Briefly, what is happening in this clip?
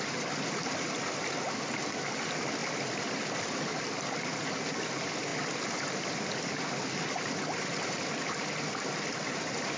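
Hot tub jets churning the water into froth, a steady bubbling that does not let up.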